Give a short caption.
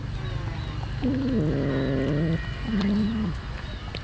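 Cats eating from a shared heap of rice and fish, with small chewing and licking clicks.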